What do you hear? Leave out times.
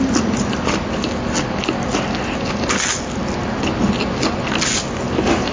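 Close-miked eating of Lucky Me Pancit Canton instant stir-fried noodles: wet chewing with many small mouth clicks, and noodle slurps.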